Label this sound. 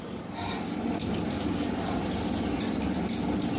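cutlery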